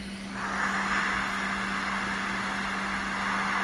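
Hot air rework station blowing on a small surface-mount resistor on a graphics card board to heat its solder for replacement: a steady hiss of air comes in about half a second in and holds, over a constant low hum.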